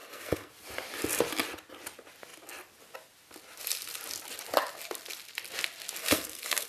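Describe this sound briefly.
Cardboard lens box, plastic bubble-wrap packaging and a paper instruction leaflet being handled during unboxing: irregular crinkling and rustling with sharp clicks and taps.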